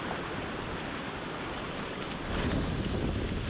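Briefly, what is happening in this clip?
Wind buffeting the microphone over small waves washing up a sandy beach.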